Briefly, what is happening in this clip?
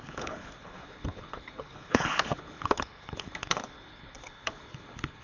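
Handling noise at close range.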